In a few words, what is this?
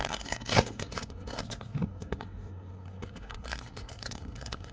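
card pack wrapper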